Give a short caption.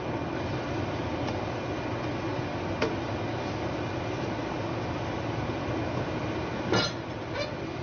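Steady hum of a kitchen exhaust fan over the stove.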